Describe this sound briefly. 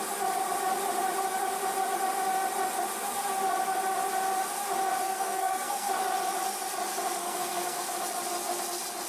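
Band saw running and cutting through a large-diameter black plastic pipe: a steady whine of several held tones over a hiss.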